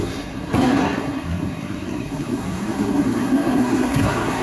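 A sharp knock, then a smoothie blender's motor whining and rising steadily in pitch before holding at one level, over a background of café noise.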